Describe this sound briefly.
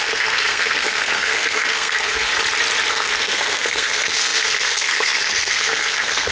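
Pieces of rabbit frying in hot extra virgin olive oil in a large pot.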